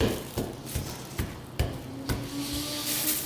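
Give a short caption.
Kitchen utensils and dishes knocking on a hard work surface during cooking: about six sharp, irregular knocks and clacks, over a faint steady low hum.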